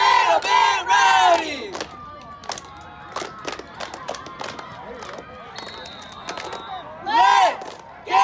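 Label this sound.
cheerleaders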